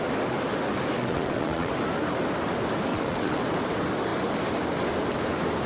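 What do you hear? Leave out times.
Fast river water rushing and churning below a low-head dam, a loud steady rush.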